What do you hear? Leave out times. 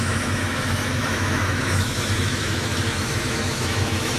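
Mil Mi-17-family twin-turbine helicopter running on the ground, its engines and main rotor making a steady, loud low drone with a wide hiss over it.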